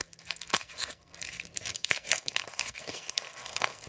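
Crinkly red plastic lollipop wrapper being pulled off and crumpled between the fingers close to the microphone, a dense, irregular crackling with a short lull partway through.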